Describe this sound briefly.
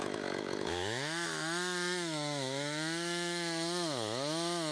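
Stihl MS 500i chainsaw with a 36-inch bar and a hand-filed square chain, running hard as it cuts through a big tree trunk.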